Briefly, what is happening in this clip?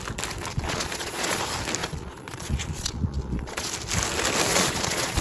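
Plastic mailer bags crinkling and rustling as clothes are pulled out of them and handled, louder and quieter by turns.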